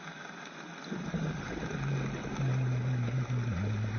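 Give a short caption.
Scuba diver breathing through a regulator underwater: a short hiss on each inhale.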